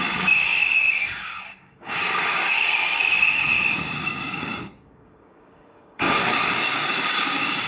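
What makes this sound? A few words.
core drill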